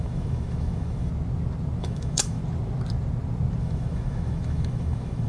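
Steady low background hum, with a few light clicks of a small screw and lock nut being fitted to a plastic bracket, the sharpest about two seconds in.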